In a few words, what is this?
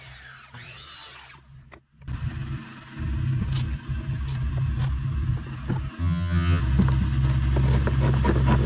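vehicle engine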